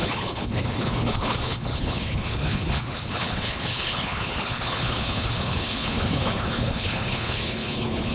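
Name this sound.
water spray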